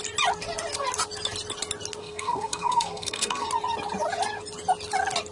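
Close-up eating sounds from hand-eating seafood: wet clicks and smacks of chewing and of fingers peeling shells, irregular and quick, mixed with short squeaks. A faint steady hum lies underneath.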